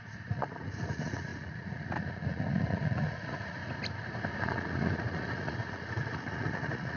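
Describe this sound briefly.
Road traffic: engines and tyres of passing cars, vans and buses, a steady rumble.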